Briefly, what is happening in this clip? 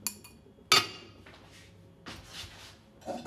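Cookware clatter at a gas stove: a pan and pots knocking and clanking in separate sharp strikes.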